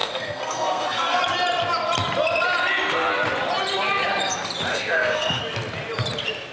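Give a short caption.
Floorball game sound in a large sports hall: players and spectators calling and shouting indistinctly, over frequent sharp clacks of plastic sticks and the hollow ball on the hall floor.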